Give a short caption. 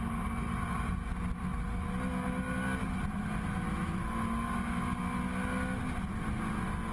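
Ferrari 430 GT3's 4.3-litre V8 heard from inside the cockpit at racing speed, its pitch climbing through each gear and dropping back at every shift.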